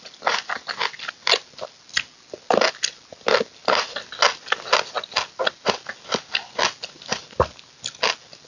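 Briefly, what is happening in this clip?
Close-miked chewing of seeded grapes.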